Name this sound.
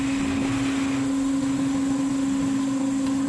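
air hose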